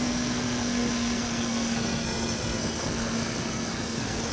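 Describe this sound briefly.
Electric motor and propeller of an RC park-flyer plane, heard from a camera strapped in its cockpit, holding a steady whine over heavy wind rush in flight.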